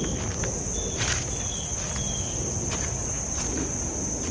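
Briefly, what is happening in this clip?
Footsteps crunching through dry leaf litter and twigs, with a scattering of sharper snaps. Under them a steady high-pitched insect chorus and a repeated short falling chirp.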